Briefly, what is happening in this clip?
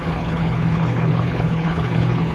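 Hamilton Beach microwave oven running.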